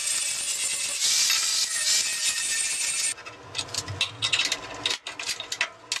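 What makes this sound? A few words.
angle grinder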